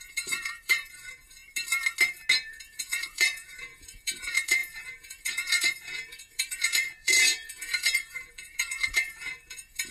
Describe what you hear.
METLImpt Sai Weapon Foley Scrape, Glass Bowl, Long
I recorded my Sai to get a variety of metal impacts, tones, rings, clangs and scrapes.
metal, strike, impact